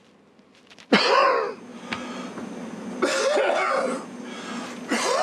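A man's coughing fit: harsh, hacking coughs and strained breaths that start abruptly about a second in and come in three bouts.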